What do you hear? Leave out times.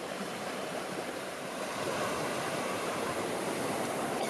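Steady rushing water, slowly growing louder.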